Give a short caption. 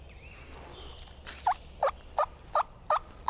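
Turkey yelping.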